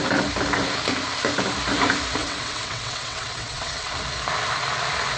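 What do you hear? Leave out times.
Onions, garlic and tomatoes sautéing in hot oil in a wok, with a wooden spatula scraping and knocking against the pan as they are stirred.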